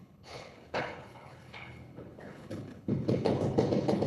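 Rubber mallet tapping a marble floor tile down into its mortar bed to set it level. There is a single knock about a second in, then rapid repeated taps start again about three seconds in.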